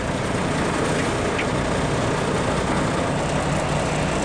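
Diesel truck tractor unit idling steadily, a low even engine rumble.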